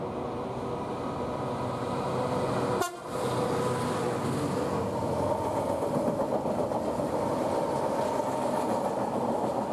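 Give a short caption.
EWS Class 66 diesel locomotive 66171, with its two-stroke V12 engine, passes close below, hauling a long train of loaded ballast wagons; after it.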